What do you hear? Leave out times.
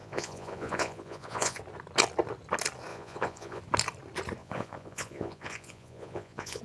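Close-up eating sounds: chewing and crunching of fried puri and Manchurian.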